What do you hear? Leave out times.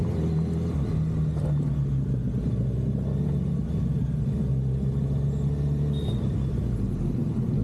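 Kawasaki Ninja 1000SX's inline-four engine running steadily under way.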